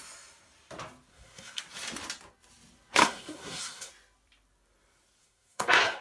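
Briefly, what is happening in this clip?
Large metal popcorn tin being handled and its lid pried at by hand.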